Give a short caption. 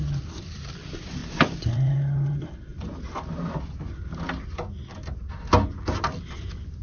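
Hands handling wire and trim against the truck bed and rail: irregular rubbing and scraping with scattered light clicks and knocks.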